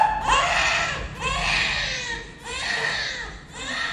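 A person crying on stage: a high voice wailing in four falling sobbing cries, about one a second.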